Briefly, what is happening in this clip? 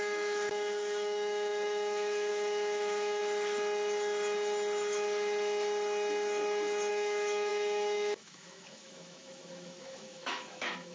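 An electric motor, likely a power tool's, running at a steady speed.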